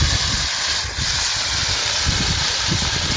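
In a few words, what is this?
frying chicken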